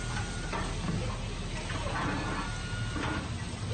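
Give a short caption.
Heavy diesel earthmoving machinery running steadily, with brief high metallic squeals and short clanks over the low engine sound.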